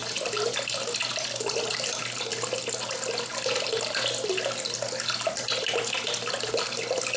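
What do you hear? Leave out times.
Thin stream of water pouring from a spout into a small pond, splashing and trickling steadily with a fine crackle of bursting bubbles.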